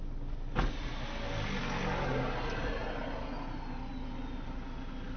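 Car driving, heard from inside the cabin: steady engine and road noise, with one sharp knock about half a second in and the noise swelling a little after it.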